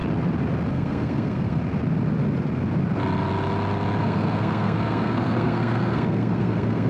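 Triumph Rocket III's three-cylinder engine running at road speed with wind rush. About three seconds in, the throttle opens and the engine note climbs slowly for about three seconds, then drops back sharply as it is rolled off.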